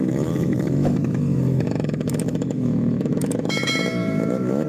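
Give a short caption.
Several racing trail motorcycles revving on a muddy dirt track, their engine pitch rising and falling over and over as the riders work the throttle.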